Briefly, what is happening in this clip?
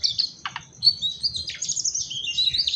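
Mugimaki flycatcher singing in fast runs of high-pitched chirps and twittering trills, with only brief pauses.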